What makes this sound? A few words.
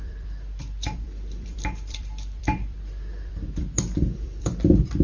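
machine parts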